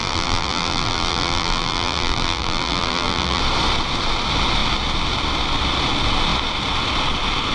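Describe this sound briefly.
Red stadium flare burning with a steady, loud hiss.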